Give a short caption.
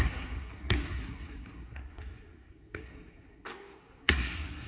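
Basketball bouncing on a hardwood gym floor: a string of sharp thuds at irregular intervals, some in quick runs, each with a fading echo.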